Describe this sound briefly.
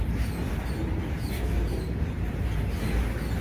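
Indian Railways electric locomotive hauling a freight train passes close by.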